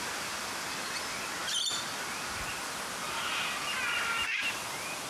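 Birds calling over a steady outdoor hiss: a short high call about one and a half seconds in, then a run of chirps around four and a half seconds in, the loudest sound.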